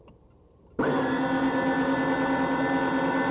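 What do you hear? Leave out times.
Scattered knocks and rattles from the bait boat being handled.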